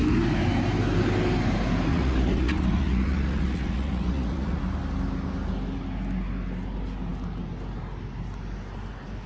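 A motor vehicle passing on the road, its engine and tyre noise dropping slightly in pitch and fading away over the second half.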